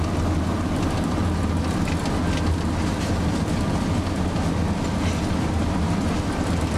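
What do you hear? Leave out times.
TU7 narrow-gauge diesel locomotive's V12 diesel engine running steadily under load, heard from inside the cab, with the rumble and clatter of the wheels on the track as the loaded train rolls along.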